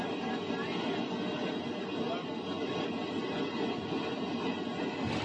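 Steady, loud rumbling cabin noise inside an aircraft cabin training mock-up, the simulated in-flight sound of an emergency-landing drill, with one short sharp click about four and a half seconds in.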